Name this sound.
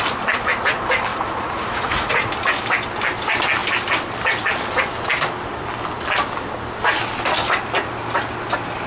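squirrel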